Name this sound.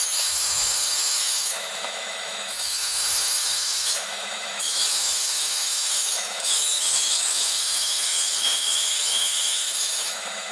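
woodworking tool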